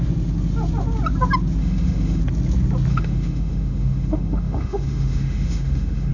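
Chickens clucking in short, scattered calls, a cluster about a half to one and a half seconds in and a few more later, over a steady low hum.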